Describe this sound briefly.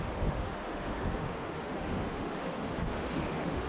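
Rushing whitewater of a creek riffle washing around a kayak as it runs through, with wind buffeting the microphone.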